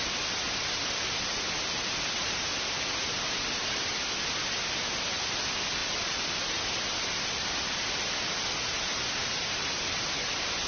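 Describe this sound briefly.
Loud, steady hiss of static, even and unchanging, with nothing else heard.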